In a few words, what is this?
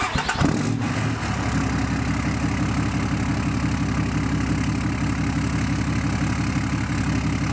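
diesel engine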